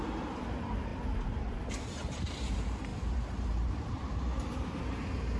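Street ambience: a steady low rumble of road traffic, with a short higher hiss about two seconds in.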